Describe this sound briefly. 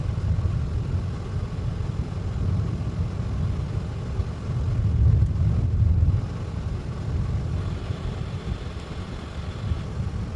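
Steady low rumble of a car driving on a snow-packed road, heard from inside the cabin.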